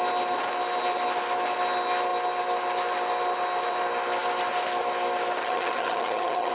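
Water jet from a washing hose spraying and hissing against the tube banks of a ship's exhaust gas boiler during washing, over a steady whine of several tones at once.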